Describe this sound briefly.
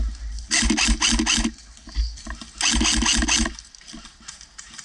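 Airsoft rifle firing four bursts of rapid shots, each a fast, even string of sharp cracks, with one single shot just before the first burst.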